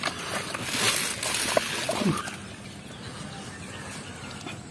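A plastic basket trap holding live fish being lowered and handled, with rustling and a few sharp clicks for about a second and a half. A short falling cry comes about two seconds in. After that it goes quieter.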